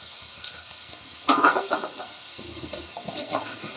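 Wooden spatula scraping fried taro root slices out of an aluminium kadhai onto a steel plate: a sudden burst of clatter about one and a half seconds in, then scattered lighter scrapes and taps.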